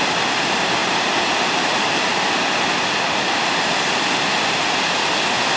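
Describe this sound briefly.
Waterfall rushing steadily.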